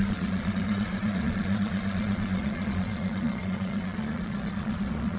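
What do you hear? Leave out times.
Subaru Sambar kei truck's small 658 cc four-cylinder engine idling steadily with an even, pulsing hum.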